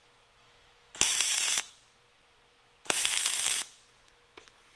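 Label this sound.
welding arc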